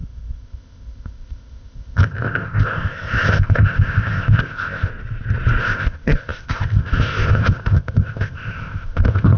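Snowboard sliding and scraping over snow, with wind and rubbing on an action camera's microphone giving a heavy rumble and frequent knocks; it starts abruptly about two seconds in.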